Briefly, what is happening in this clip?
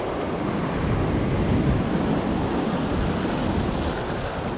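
Rough sea surging and breaking against the rocks and concrete tetrapods of a breakwater, a steady wash of surf, with strong wind rumbling on the microphone.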